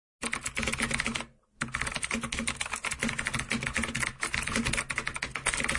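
Rapid typing on a keyboard, many clicks a second: a short run, a brief pause, then a longer run that stops suddenly.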